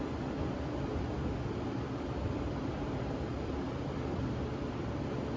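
Large drum floor fan running steadily, a constant, even rush of air noise with a low hum underneath.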